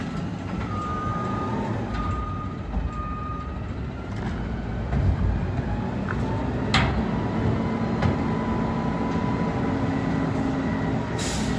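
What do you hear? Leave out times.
Autocar ACX garbage truck with a Heil Freedom front-loader body, running on compressed natural gas.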